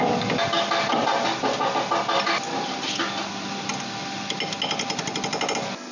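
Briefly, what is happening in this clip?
Steel tools knocking and clanking on a wheel loader's steel wheel hub, a busy string of sharp metallic knocks.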